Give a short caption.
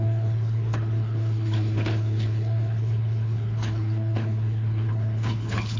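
Tigercat 855C harvester running steadily with a constant low engine hum and a whine from its hydraulics. The LogMax 7000 processing head handles hardwood stems, with frequent sharp cracks and splintering of wood.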